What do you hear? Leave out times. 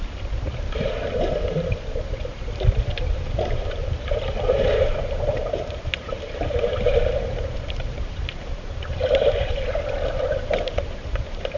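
Underwater sound heard through a GoPro's waterproof housing: a steady low rumble of moving water against the case.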